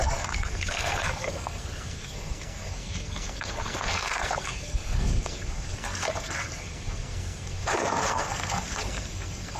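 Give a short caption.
Shallow muddy water splashing and sloshing as hands and arms move inside a bamboo polo fish trap, feeling for fish.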